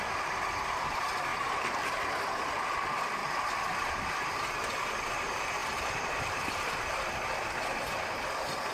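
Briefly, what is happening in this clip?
Pedal-powered rail cycle rolling along railway track: a steady clatter and rattle of its wheels on the rails and its metal frame.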